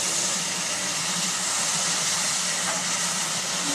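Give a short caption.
Steam locomotives standing with a steady hiss of escaping steam.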